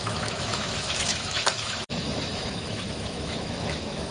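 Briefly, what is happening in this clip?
Soft knife clicks as fresh dill is cut on a wooden chopping board.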